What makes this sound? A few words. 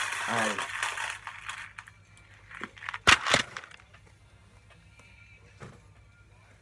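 candy bowl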